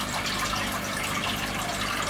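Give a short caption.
Marine aquarium's water circulation trickling and bubbling steadily, with fine dripping ticks and a faint low hum.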